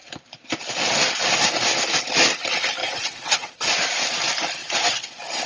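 Wrapping paper and shredded confetti rustling and crinkling as a wrapped item is pulled from a box and unwrapped: a dense, irregular crackle of many small clicks with a few brief pauses.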